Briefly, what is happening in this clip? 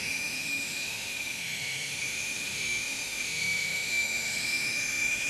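S113G micro remote-control helicopter in flight: a steady high whine from its electric motors with rotor hiss, wavering a little in pitch as it manoeuvres.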